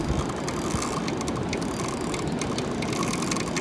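Spinning reel clicking rapidly and unevenly as a large sturgeon is fought on the line.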